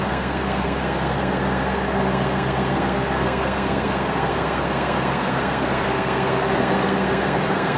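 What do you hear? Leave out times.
Claas Jaguar 860 forage harvester's diesel engine running steadily as the machine drives slowly forward, its drone growing gradually louder as it approaches.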